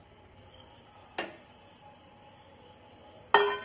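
A steel spoon knocking against a small steel pot as fried fenugreek leaves are emptied into a glass bowl: a light clink about one and a half seconds in, then a loud ringing clang near the end.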